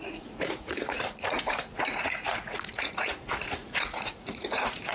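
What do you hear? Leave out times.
A person chewing a mouthful of food close to the microphone.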